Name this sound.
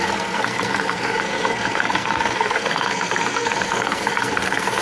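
lathe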